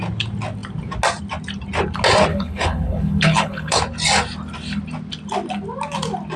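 A metal spoon clinking and scraping against a nonstick wok as fried noodles are scooped up, a run of sharp clicks with a few louder knocks, mixed with close-up chewing.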